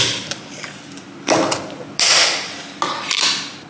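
Crinkling and rustling of a yogurt pack's plastic wrapping as it is handled and opened: four sharp crackling bursts, each dying away quickly.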